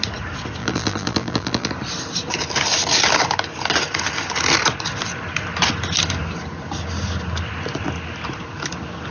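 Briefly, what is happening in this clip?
Close-up leatherworking handling sounds: leather being pressed, rubbed and scraped against a box form.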